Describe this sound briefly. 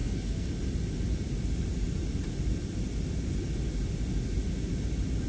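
Steady cabin noise of a jet airliner in flight: engines and rushing air, heaviest in the low end, with a faint steady whine above.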